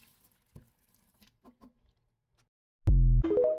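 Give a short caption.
Soapy sponge scrubbing a stainless steel sink with cleanser: faint, scattered wet rubbing and squishing with small clicks.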